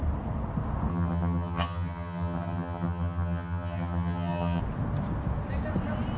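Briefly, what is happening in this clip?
Players shouting and calling out across an outdoor softball field over a steady low background rumble. Now and then there is a sharp knock.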